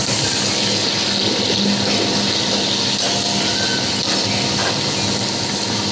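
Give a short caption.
Shankarpali dough pieces sizzling steadily as they deep-fry in hot oil in a steel kadai.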